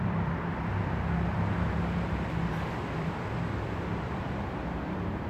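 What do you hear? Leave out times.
Steady low outdoor background rumble with a faint wavering hum underneath, and no distinct impacts or events.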